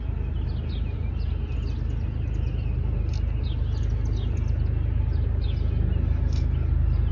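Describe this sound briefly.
A distant train approaching with a low steady rumble that slowly grows louder.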